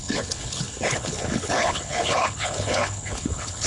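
An American Bully making a run of short, rough sounds, about five in three seconds.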